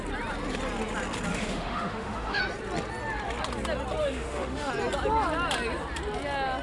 Reading, Primary school.
End of school day. Parents and children in playground.
Reading, UK, 4 March